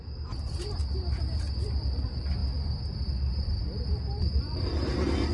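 Crickets chirping in a steady, unbroken high trill over a low steady rumble.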